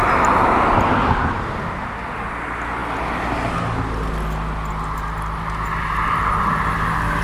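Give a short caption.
Road traffic noise with a low wind rumble on the microphone.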